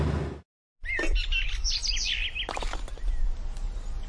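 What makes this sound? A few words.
truck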